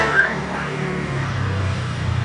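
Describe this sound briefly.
Sport motorcycle engine accelerating hard through the gears.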